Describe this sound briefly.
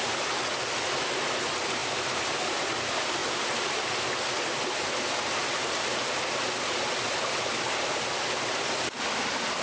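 Stream water rushing steadily.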